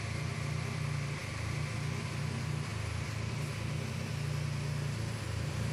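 Turbocharged Mazda RX-7 FD3S's rotary engine running steadily at idle on a chassis dyno, with a choppy, uneven low note and no revving.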